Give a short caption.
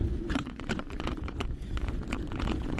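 Bicycle being ridden along a city street: heavy low rumble of wind on the microphone and tyres on the road.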